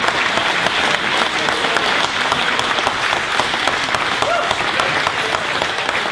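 Crowd applauding steadily, many hands clapping at once, with a few voices mixed in.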